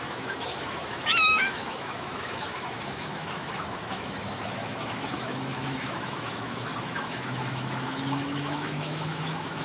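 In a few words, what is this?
insects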